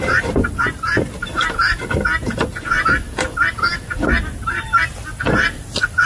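Chickens clucking over and over in short calls, with a few sharp knocks as a plywood board is handled against the wooden door frame.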